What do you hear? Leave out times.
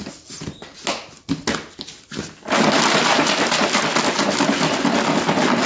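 Lidded plastic tub of chopped vegetables, corn kernels and sprouts being shaken to mix it.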